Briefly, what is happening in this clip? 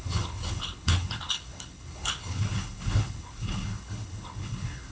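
Small hand squeegee dragging thick acrylic paint across a plastic Gelli plate in short repeated strokes: a sticky scraping and rubbing that comes and goes with each pass, with a couple of sharp clicks as the tool knocks the plate.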